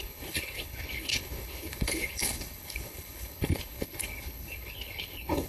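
Two sharp metallic clicks about half a second apart from locking pliers clamped on a seized, corroded RV storage-bin cam lock, with faint bird chirps in the background.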